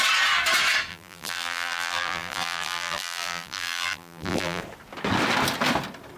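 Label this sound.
scrap metal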